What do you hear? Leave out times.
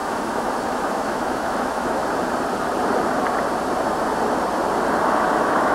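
Police patrol car on the move: steady engine and road noise without a break.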